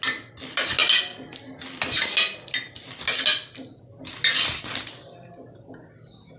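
Spoon clinking and scraping against a stainless-steel bowl, an irregular run of sharp clinks and scrapes for about five seconds while curd is added to semolina for idli batter.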